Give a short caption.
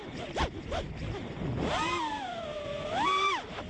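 A racing quadcopter's four ZMX Fusion 2205 brushless motors and propellers whining, heard from the onboard camera with wind noise. The pitch holds steady.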